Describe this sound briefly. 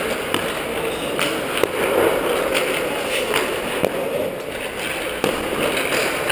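Ice hockey warm-up in an indoor arena: irregular sharp cracks of pucks being shot off sticks and hitting pads and boards, over skates scraping and carving the ice, with faint voices in the rink.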